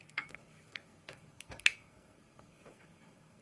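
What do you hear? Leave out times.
Silicone spatula stirring melting chocolate and butter in a glass bowl, with irregular sharp clicks and taps where the spatula meets the glass.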